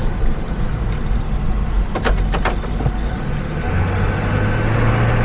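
Tow truck engine running, heard from inside the cab while the truck maneuvers to back up, with a low steady rumble. Two sharp clicks come near the middle. About three and a half seconds in, an engine hum sets in and rises slightly in pitch as it pulls away.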